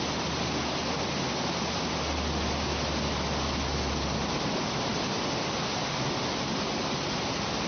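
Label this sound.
river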